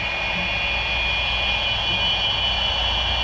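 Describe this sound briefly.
Audio feedback from Fisher-Price baby monitors, a receiver in front of its transmitter. Several high steady whistling tones sound over a hiss, with their pitches slowly drifting and sliding.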